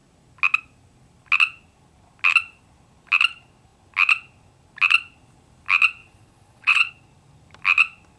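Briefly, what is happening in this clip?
A frog croaking, a lone male calling for a mate from his pond.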